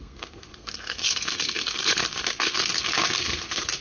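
Foil wrapper of a Panini Prizm basketball card pack crinkling and tearing as it is ripped open. The dense crackle starts about a second in.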